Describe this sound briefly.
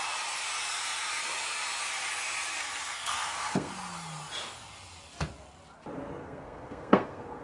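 Compact trim router cutting a recess for an inlay into a hardwood cutting board, running steadily in two long passes with a falling whine as it spins down.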